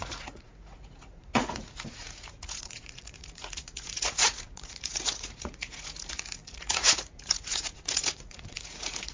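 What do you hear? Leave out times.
Foil wrappers of Bowman baseball card packs crinkling and tearing as the packs are handled and ripped open by hand.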